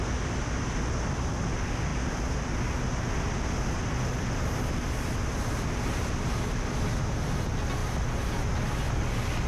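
Wind rushing over the helmet- or bike-mounted action-camera microphone at highway speed, with the KTM Duke 250's single-cylinder engine running steadily underneath. The level stays constant, with no gear changes or speed changes.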